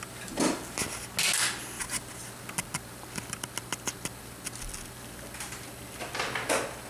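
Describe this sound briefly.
Handling noise.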